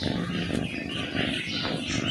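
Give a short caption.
A kitten purring faintly while being stroked.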